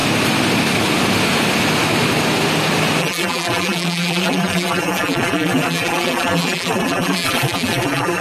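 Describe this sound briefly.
Steady rain falling, an even hiss without a break.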